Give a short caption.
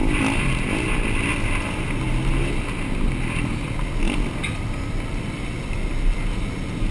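Mountain bike rolling over dry dirt and gravel, heard from a helmet-mounted camera: low wind rumble on the microphone and tyre noise, with a few short sharp rattles from the bike.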